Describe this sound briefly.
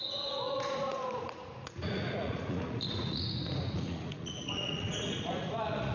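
Live basketball play on a hardwood gym floor: a basketball being dribbled and bouncing, many short high-pitched sneaker squeaks, and players' voices calling out on the court.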